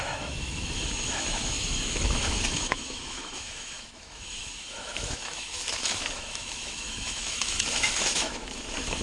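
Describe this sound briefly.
Mountain bike riding fast down a dirt singletrack: wind buffeting the on-bike camera's microphone, tyres rumbling over the dirt, and frequent knocks and rattles from the bike over bumps.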